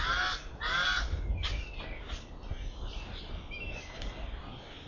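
Crow-like caws, two short harsh calls in quick succession about half a second apart near the start, then quieter.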